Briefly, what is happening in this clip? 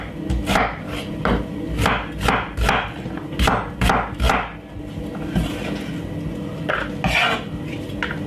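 Kitchen knife chopping white onion on a wooden chopping board.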